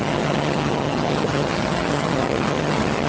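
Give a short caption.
Atlantic surf breaking and washing up the sand at the water's edge, a steady rushing noise that swells and eases with each wave, with wind buffeting the microphone.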